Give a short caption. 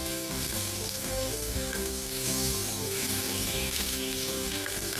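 Hot oil sizzling and crackling as small dough rings fry in a miniature pan.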